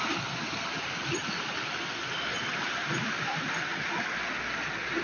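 Steady rush of a fast-flowing stream churning into white water along a stone-walled channel.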